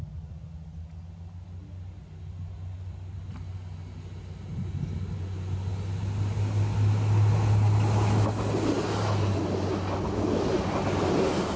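Pesa ATR220 diesel railcar approaching and passing close by. Its steady low engine hum grows louder, with wheel and rail noise building over it and a few sharp knocks as it draws level near the end.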